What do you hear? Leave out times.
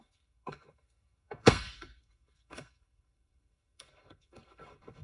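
Plastic trim tools prying a Peugeot 407's door card away from the door: a run of clicks, taps and scrapes of plastic on the panel.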